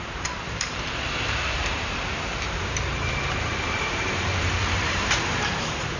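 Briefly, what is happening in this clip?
A few sharp clicks and knocks as the plastic and metal side door unit of a Canon iR copier is handled and worked loose, over a steady low background rumble.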